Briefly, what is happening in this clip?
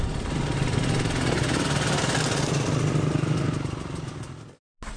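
Dirt bikes riding in at low speed, their engines running steadily.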